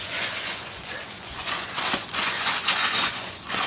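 White packing tissue paper and wrapping rustling and crinkling as hands lift it and pull it aside in a cardboard box, with irregular rustles that grow louder in the second half.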